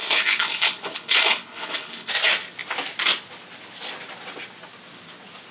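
Rustling and scraping of a fabric duffel bag being handled and rummaged through, in several short bursts over the first three and a half seconds, then quieter handling.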